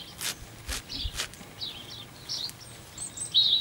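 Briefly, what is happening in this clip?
A knife chopping fresh herbs on a wooden board, giving sharp, irregular knocks in quick clusters. Birds chirp in the background through much of it.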